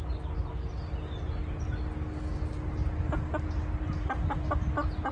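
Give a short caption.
Shamo chicken clucking.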